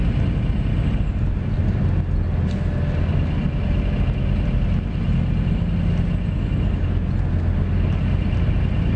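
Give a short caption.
Scania coach's diesel engine and road noise heard from a seat near the rear of the passenger cabin while the coach is under way: a steady low drone whose pitch steps up and down several times as the engine speed changes.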